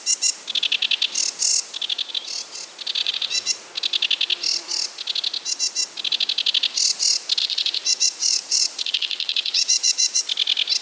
Birds in the tundra, White Sea, Russia - Birds in the tundra
Birds in the tundra.
Птицы в тундре